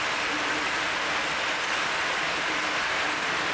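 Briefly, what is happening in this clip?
Model freight train of container wagons rolling past on model railway track: a steady hissing rolling noise of the small wheels on the rails.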